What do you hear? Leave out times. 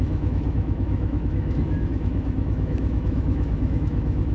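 Steady low rumble of a train, loud and continuous, with a faint steady hum above it.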